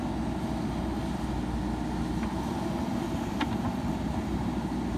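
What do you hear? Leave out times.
JCB 3DX Super backhoe loader's diesel engine running steadily under digging load as the backhoe works, with a few faint sharp clicks scattered through.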